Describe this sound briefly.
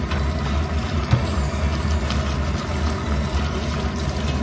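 Chicken wings sizzling in a pot after vinegar is poured in, stirred with a spatula, over a steady low hum.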